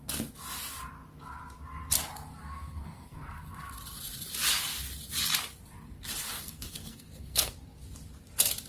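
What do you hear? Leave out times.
Folded paper spinning tops spun by hand on a tabletop: papery rustling and scraping as they spin, broken by many sharp clicks and taps as they are launched and handled.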